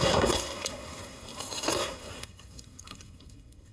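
Hands rummaging through a plastic tote of junk: items of metal and plastic knock and rattle against each other in a few sharp clatters during the first two seconds.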